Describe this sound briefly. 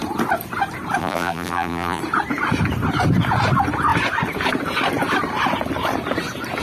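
A flock of Muscovy ducks crowding a basin and feeding: a fast stream of short pecking and dabbling sounds.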